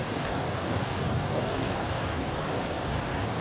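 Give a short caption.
Steady rain falling on a street.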